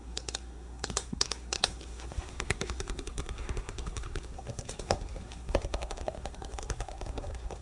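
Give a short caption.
Fingertips tapping and clicking on a small round container held close to the microphone.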